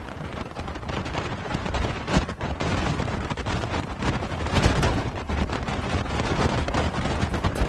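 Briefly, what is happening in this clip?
Hurricane-force wind and driving rain.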